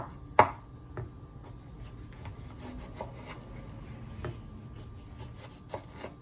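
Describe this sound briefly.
Kitchen knife chopping tomato on a wooden cutting board: irregular knocks of the blade striking the board.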